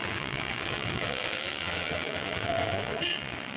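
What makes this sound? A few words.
street traffic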